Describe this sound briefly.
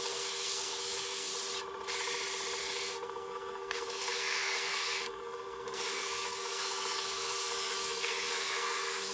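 Hand-held sandpaper rubbing against a turned wooden box spinning on an electric lathe: a loud, steady hiss over the motor's steady hum, with brief breaks as the paper lifts off.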